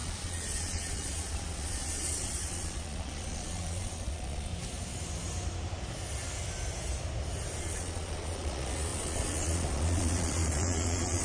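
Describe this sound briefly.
Outdoor ambience.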